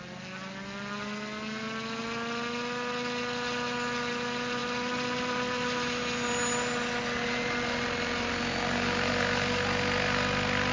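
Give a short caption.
Crop-spraying unmanned helicopter spinning up its main rotor.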